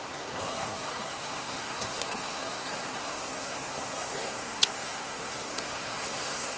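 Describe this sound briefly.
Kola urundai (minced-meat balls) deep-frying in hot oil in a pan, a loud crackling sizzle.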